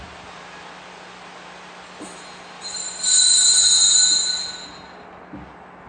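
A shrill ringing of several steady high tones, swelling in about three seconds in, held for about a second and a half, then fading out; a faint low hum and a few soft knocks beneath it.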